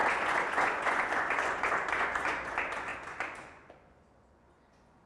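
Audience applauding, a dense patter of hand claps that fades away about three and a half seconds in, leaving only quiet room noise.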